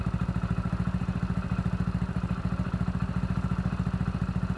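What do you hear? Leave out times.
Two-cylinder inboard engine of a passenger motorboat running at a steady speed under way: a low, even drone with a fast regular pulse that does not change.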